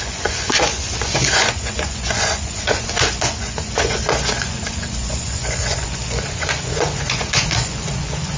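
Small clicks and taps of a plastic USB connector and cable being handled on a wooden desk, about a dozen scattered light knocks, over a faint low hum.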